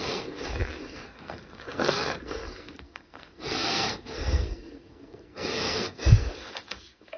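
A person breathing slowly and audibly, one noisy breath about every two seconds, with a few soft low thumps in between.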